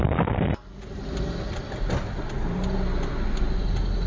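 Car engine and road noise heard from inside a moving car on its dashcam. A loud noisy passage cuts off abruptly under a second in, and a steadier, quieter rumble follows.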